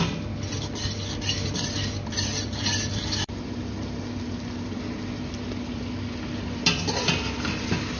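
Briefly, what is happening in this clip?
Food sizzling as it fries in a stainless steel pot, stirred with a metal slotted spoon that scrapes and clinks against the pot.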